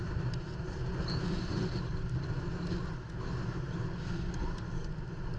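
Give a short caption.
Mountain bike descending at speed, heard through a GoPro: a steady rush of wind on the microphone and tyres rolling over rough ground, with small rattles and clicks from the bike.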